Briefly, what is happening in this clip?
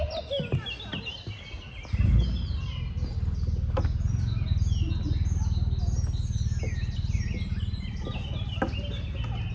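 Several songbirds chirping and singing in quick, overlapping phrases.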